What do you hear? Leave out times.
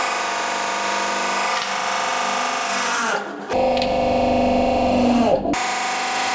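Hydraulic press pump running with a steady, many-toned whine.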